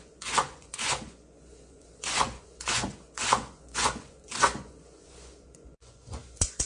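Chef's knife slicing a green onion into rounds on a wooden cutting board, a knock on the board with each stroke, about eight strokes over five seconds. Near the end a quick run of clicks follows, with some handling noise.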